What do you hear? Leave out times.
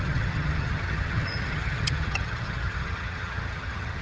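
Riding a motorbike along a wet road: wind rushing over the handlebar-mounted camera's microphone, with the bike's engine running and tyres on wet tarmac underneath.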